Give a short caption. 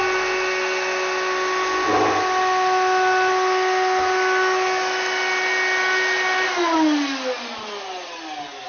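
Router table and drill running together with a steady whine while a square Doug fir stick is spun through a router jig and cut round into an arrow shaft, with rougher rasping bursts as the bit bites.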